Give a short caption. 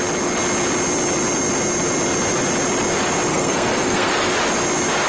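Electric motor and propeller of a Multiplex EasyStar RC plane running at a steady pitch in flight, heard very loud from a camera mounted in the plane's belly. Wind rushes over the microphone in several louder surges.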